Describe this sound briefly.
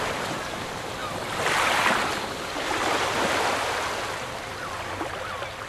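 Sea waves washing in and breaking.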